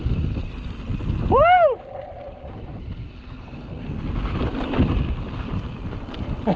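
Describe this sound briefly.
Wind buffeting the camera microphone over a mountain bike's tyres rolling on a dirt singletrack.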